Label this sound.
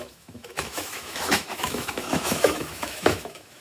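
paper packaging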